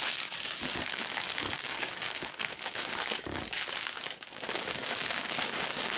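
Sealed plastic packets of diamond painting drills crinkling continuously as they are handled and shuffled, a dense crackly rustle.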